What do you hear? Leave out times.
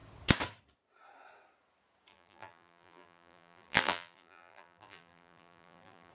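Pneumatic nail gun driving finishing nails into a wooden nesting box.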